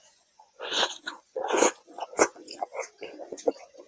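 Close-miked wet chewing of a mouthful of spicy egg chicken curry and Mughlai paratha. There are two louder, noisier mouth sounds, about a second in and just before two seconds. After them come many short, sharp wet clicks of chewing.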